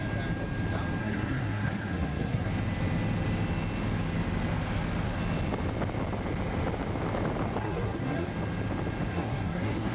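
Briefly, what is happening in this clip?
Bell 206 JetRanger helicopter heard from inside the cabin.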